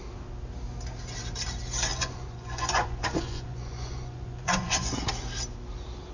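A metal hydraulic dipstick clinking and scraping in its tube while it is handled and wiped with a cloth rag: short spells of clicks and rubbing about one and a half, two and a half and four and a half seconds in, over a faint steady hum.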